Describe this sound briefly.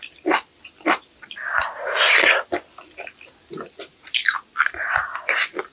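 Someone eating spoonfuls of kimchi sujebi, hand-torn dough soup: about four long, loud slurps of broth and dough, with steady wet chewing and mouth clicks between them.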